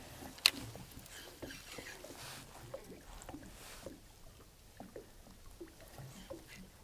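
Water lapping and slapping softly against a fishing boat's hull, with small knocks and one sharp click about a second in.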